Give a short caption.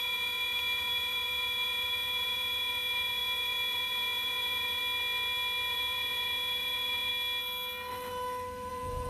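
High-speed CNC jewelry milling spindle whining steadily as a fine end mill cuts a stone channel into a ring blank.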